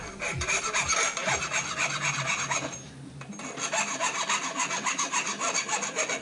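A hand file rasping back and forth across the cut end of a fork steerer tube to deburr it. The strokes come in two quick runs with a short pause between them, and a louder bump of handling follows near the end.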